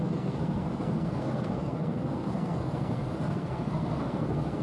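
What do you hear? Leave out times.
Steady wind rumble on the microphone over the wash of water. There are no separate events and it stays even throughout.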